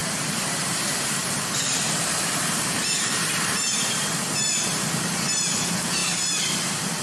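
A run of five or six short, high-pitched animal calls, about one every second, over a steady low hum.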